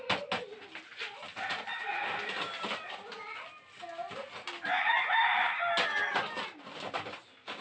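Chickens calling in two stretches, about a second in and louder again about four and a half seconds in, the second like a rooster's crow. A few sharp knocks come at the very start as a bag of ice is struck against the ice cream maker's tub.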